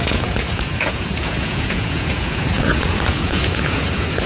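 Rain falling, with drops striking a surface at irregular intervals over a steady hiss, and a cluster of drops about three seconds in.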